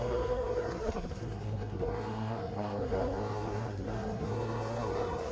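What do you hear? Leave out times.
Cosworth engine of a Fiesta Proto 4x4 off-road racing car, heard from inside the cockpit at race pace.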